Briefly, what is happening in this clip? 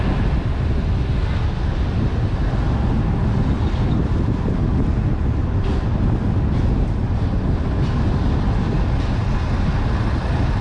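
Road noise of a vehicle driving along: a steady, loud low rumble of tyres, engine and wind.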